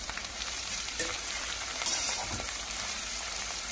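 Sliced onions sizzling steadily in hot oil in a stainless steel pressure cooker, stirred with a metal spatula that scrapes the pan now and then.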